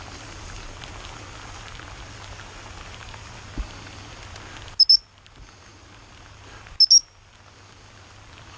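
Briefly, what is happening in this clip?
Steady rain pattering on grass and the camera.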